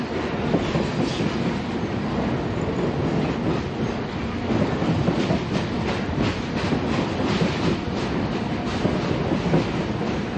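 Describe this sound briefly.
BNSF freight train of covered hopper cars rolling steadily past, a continuous rumble of steel wheels on rail with a fast clicking over the rail joints.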